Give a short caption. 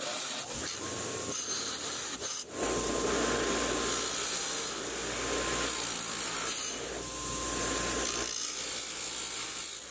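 Workshop tool noise.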